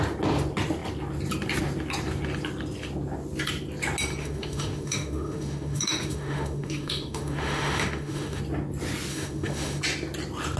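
Metal fork clinking and scraping against a glass bowl while stirring and scooping food, in scattered short clicks, the loudest just after the start and just before the end.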